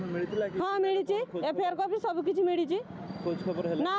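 A woman speaking emphatically in Odia, with a brief pause near the start and another about three seconds in, and a steady low hum showing in the gaps.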